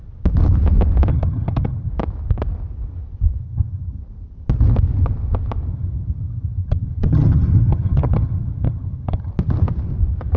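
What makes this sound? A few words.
fireworks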